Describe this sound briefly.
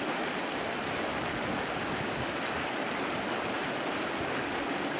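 Turbulent Pool, a strongly acidic hot spring, churning across its surface with a steady rushing water sound.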